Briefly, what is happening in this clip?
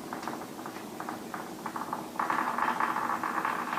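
A cat's claws scratching and pawing at a fabric cushion: faint scattered scratches.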